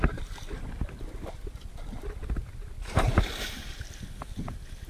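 Hooked alligator gar thrashing and splashing at the surface beside a kayak, with the biggest splash about two and a half seconds in. Low rumble and a few light knocks run underneath.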